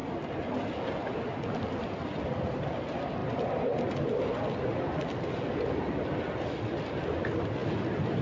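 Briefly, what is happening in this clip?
Outdoor walking ambience: a steady low rumble of wind and handling on the microphone.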